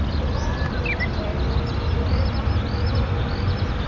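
Low, steady rumble of a Boeing 787-8's Rolls-Royce Trent 1000 engines at low thrust as the airliner lines up on the runway. Many birds chirp over it.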